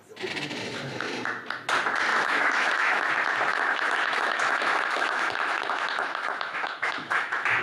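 A room of people applauding: a round of hand clapping that builds about half a second in, holds steady with many overlapping claps, and fades out near the end.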